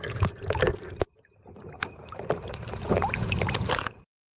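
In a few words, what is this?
underwater noise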